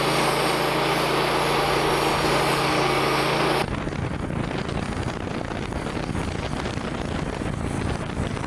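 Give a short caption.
Wood-Mizer LT15 portable bandsaw mill running steadily while its band blade cuts through a large cedar log. The tone jumps abruptly a few times.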